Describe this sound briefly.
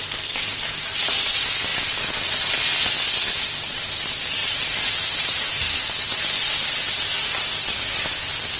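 Salmon steaks sizzling on a hot ribbed grill: a steady hiss.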